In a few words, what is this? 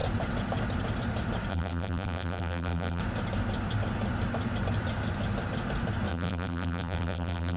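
frying pan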